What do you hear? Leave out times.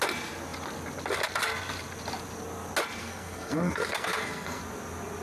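Single-shot FN SCAR-L replica BB rifle being worked by hand.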